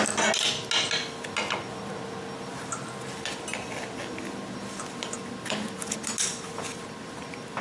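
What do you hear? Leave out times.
Steel hand tools clinking and scraping against the metal housing and hub of a hydraulic final drive motor as a screwdriver and pry bar are set in place. A scrape comes first.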